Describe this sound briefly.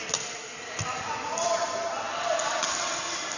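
Badminton rally in a reverberant sports hall.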